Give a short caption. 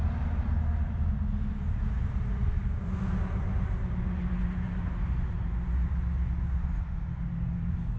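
Steady rumble of highway traffic.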